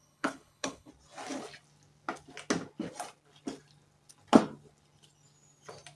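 Spatula stirring a large metal pot of thick, leafy afang soup: irregular soft knocks and wet squelches as it turns the leaves and meat and taps the pot, the sharpest knock about four and a half seconds in.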